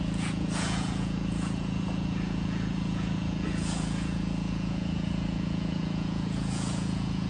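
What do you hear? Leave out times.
A steady low hum.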